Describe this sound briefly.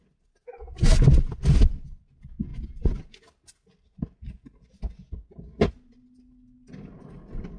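Knocks and thumps of a small wooden cabinet being lifted out of a car and handled.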